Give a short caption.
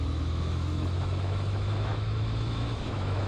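Motorcycle engine running steadily at road speed, heard from the rider's own bike together with dense wind and road noise.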